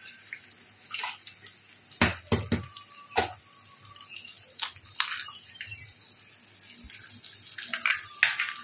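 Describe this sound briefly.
Vegetables sizzling in a steel wok while a metal spoon stirs and scrapes them around the pan, with frequent clinks of spoon on metal.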